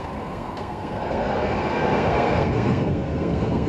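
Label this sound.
jet engine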